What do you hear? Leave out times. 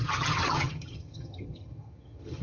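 Lettuce leaves being swished and rinsed by hand in a stainless-steel bowl of water in a kitchen sink: splashing and dripping water in two spells, with a quiet pause in between.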